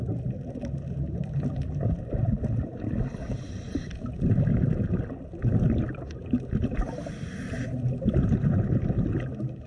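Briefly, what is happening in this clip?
Scuba diver breathing through a regulator underwater, heard close.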